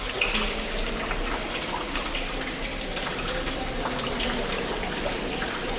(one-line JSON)
{"title": "Estr. do Convento, Tomar, Portugal - Convento de Cristo Fountain", "date": "2017-09-20 17:32:00", "description": "Convento de Cristo in Tomar. Hall with fountain on the center, water running, people walking and talking resonating in the space. Recorded with a pairt of Primo 172 in AB stereo configuration onto a SD mixpre6.", "latitude": "39.60", "longitude": "-8.42", "altitude": "115", "timezone": "Europe/Lisbon"}